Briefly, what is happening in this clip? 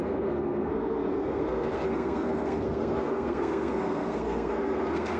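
NASCAR stock cars' V8 engines running at racing speed around the oval, many engines blending into one steady, loud drone.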